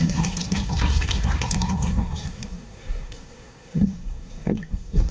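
Wet grated coconut squeezed by hand over a stainless steel bowl, the coconut milk squelching and dripping into the bowl. It goes quieter about three seconds in, then a few separate splashes come near the end.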